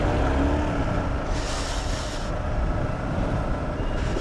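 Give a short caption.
Yamaha R15 sport motorcycle's single-cylinder engine running as it rides through slow traffic, under a steady loud rumble of wind and road noise on a helmet or bike-mounted microphone.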